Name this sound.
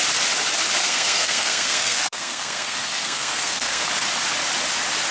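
stream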